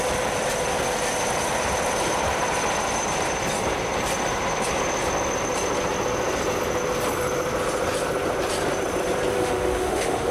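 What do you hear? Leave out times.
Track-repair train's flatcars and crew coaches rolling past.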